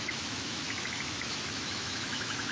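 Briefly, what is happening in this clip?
Steady outdoor rushing noise, like wind on the microphone, with small birds chirping high in the background several times and a few short sharp clicks scattered through.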